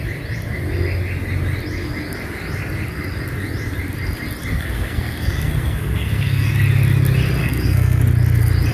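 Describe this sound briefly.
Outdoor garden ambience: insects chirring in a fast pulsing trill.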